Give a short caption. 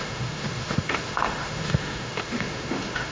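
Scattered light clicks and clinks of communion trays and cups being handled in a large hall.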